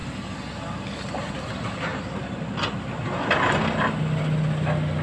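Kobelco hydraulic excavator's diesel engine running, its note rising and holding steady under hydraulic load from a little past halfway as the arm swings the bucket. There are a few short knocks around the middle.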